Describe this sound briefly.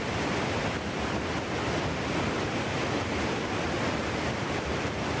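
Rain-swollen waterfall stream in flood: a loud, steady rush of strong current pouring over the cascades.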